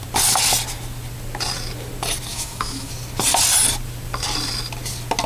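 A stick scraping paint out of a plastic cup: a string of short scratchy strokes, about one a second, with a sharper click about three and a half seconds in.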